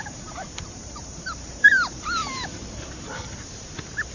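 A litter of young nursing-age puppies whimpering and whining in many short, high cries, the loudest a falling whine about two seconds in. They are hungry pups crying for their feed of puppy formula.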